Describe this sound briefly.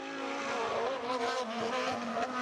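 Race car engines revving hard and shifting up through the gears on a hillclimb run, their pitch climbing and dropping sharply at each shift, with more than one car heard in turn.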